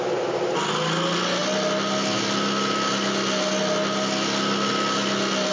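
Simulated Sherman tank engine sound from an Armortek RC model sound system, played through a speaker: the engine note steps up to a higher rev about a second in, holds steady, then drops back near the end.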